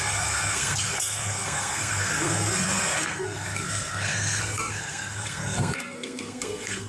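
Chopped onions and ginger-garlic paste frying in ghee in a non-stick kadhai, sizzling steadily, while a metal slotted spoon stirs and scrapes through them with small clinks against the pan. A steady low hum runs underneath.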